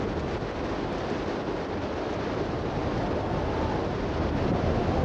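Hurricane-force wind blowing hard across the camcorder's microphone: a steady, loud rush with faint whistling tones that rise and fall.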